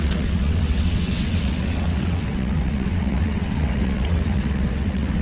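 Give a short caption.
A motor vehicle's engine running steadily close by.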